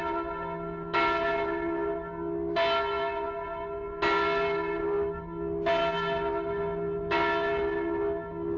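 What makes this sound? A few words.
bell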